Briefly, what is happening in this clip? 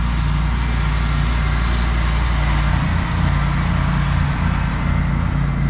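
Ventrac tractor with a Tough Cut mower running.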